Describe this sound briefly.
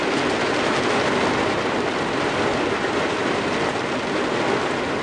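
Steady rain falling on the body and windows of a Toyota 4Runner, heard from inside the vehicle's cargo area.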